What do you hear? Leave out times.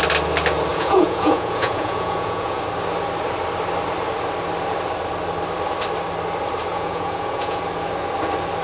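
Diesel railcar running along the track, heard from inside the cab: a steady engine and rolling drone.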